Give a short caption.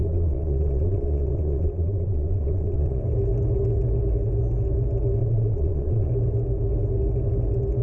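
Riding noise from a bicycle rolling along asphalt: wind buffeting the handlebar-mounted camera's microphone and tyre rumble, a steady low rumble with a constant hum.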